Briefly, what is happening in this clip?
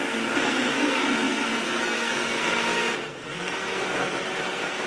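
High-powered countertop blender running at full speed on a coconut-milk mixture, its motor note shifting in pitch a couple of times as the tamper pushes the mixture down.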